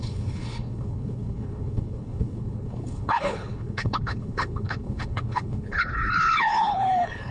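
Excited high-pitched squealing from a woman over a steady low hum: a quick run of short yelping squeals, then one long squeal falling in pitch near the end.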